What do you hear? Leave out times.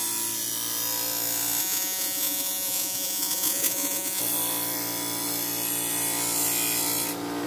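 Bench grinder motor running with a steady hum while a steel machete edge is ground on its waxed MDF wheel, a continuous high grinding hiss.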